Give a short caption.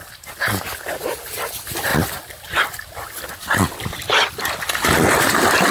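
A pointer dog giving short, excited, whimpering cries at irregular intervals.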